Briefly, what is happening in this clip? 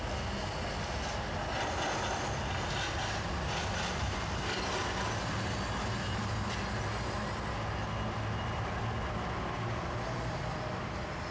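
Trams rolling past on the rails.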